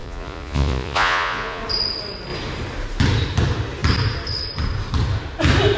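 Basketball being dribbled on a gym court floor, with thumps about two or three a second in the second half, brief sneaker squeaks, and players calling out in the large hall.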